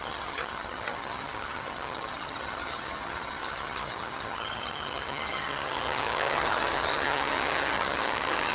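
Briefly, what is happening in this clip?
Songbirds chirping and whistling over a steady rushing background.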